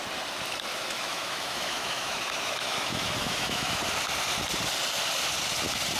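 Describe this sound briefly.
Electric sportboat planing past at speed: the rush and hiss of its hull and wake spray on the water, growing steadily louder as it approaches.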